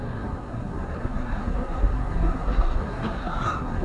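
Steady low road and engine rumble of a car driving, heard from inside the cabin through a dashcam microphone.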